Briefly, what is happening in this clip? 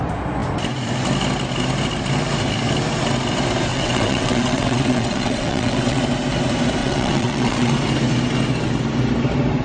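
Classic first-generation Ford Mustang's engine idling steadily through its exhaust with an even, low note.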